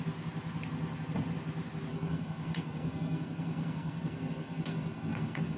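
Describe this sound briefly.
Scattered light clicks and taps of a spoon against small dessert cups and bowls, a dozen or so spread irregularly, over a steady low hum.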